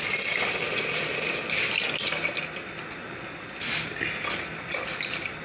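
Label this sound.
pouring liquid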